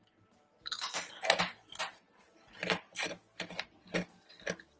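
Crisp dalgona (Korean honeycomb sugar candy) being bitten into about a second in, then chewed in a run of crunches, roughly two to three a second.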